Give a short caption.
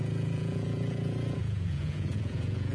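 Motorcycle engine running as it rides along, heard from on board: a steady low rumble that eases briefly a few times.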